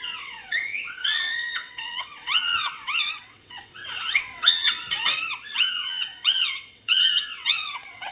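Very young Russian Toy terrier puppy crying during tail docking: a run of shrill squeals that rise and fall, about two a second.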